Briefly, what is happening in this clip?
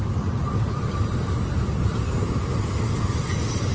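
Double-stack intermodal freight cars rolling past on steel wheels: a steady, continuous rumble of wheels on rail.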